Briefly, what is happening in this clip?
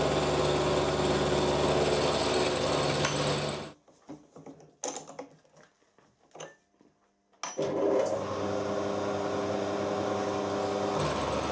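Vertical milling machine running.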